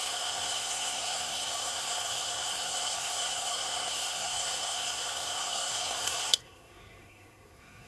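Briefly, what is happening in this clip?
Keystone K-615 Super 8 film camera running with its shutter release locked on: the steady whir of its electric motor and film drive.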